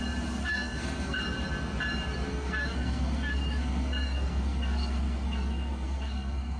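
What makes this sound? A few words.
train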